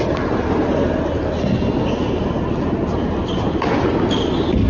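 Tennis ball struck by rackets in a warm-up rally: a sharp pock from a serve at the start, a fainter hit from the far end about a second and a half later, and another close hit about four seconds in. A dull, heavier low thump follows near the end.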